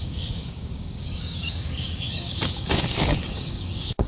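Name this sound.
outdoor ambience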